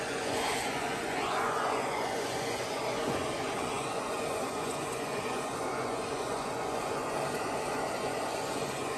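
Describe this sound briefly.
Handheld gas torch burning with a steady rushing roar as its flame sears a beef roast in a cast-iron skillet.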